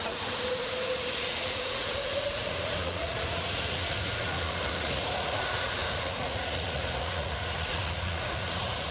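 Boeing 777 freighter's General Electric GE90 turbofans running as the jet taxis, a steady jet roar with a low rumble and a thin whine that rises in pitch about one and a half to two and a half seconds in and then holds.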